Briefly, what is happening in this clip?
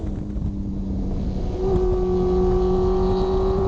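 Motorcycle engine heard from on board while riding, with wind and road noise.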